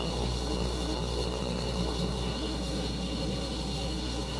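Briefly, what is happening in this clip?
Steady electrical hum and buzz made of many fixed tones.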